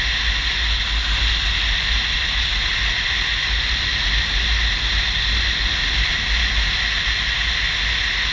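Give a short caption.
Steady wind rush and low rumble of a touring motorcycle at road speed, heard from a mount behind its windscreen. It holds unchanged throughout, with no clear engine note standing out from the wind.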